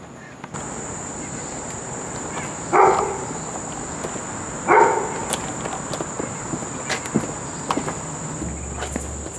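Insects trilling in a steady, high-pitched drone that starts about half a second in. Two short, louder sounds stand out about two and a half and four and a half seconds in.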